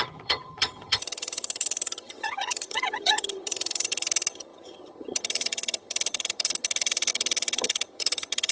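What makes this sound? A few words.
hammer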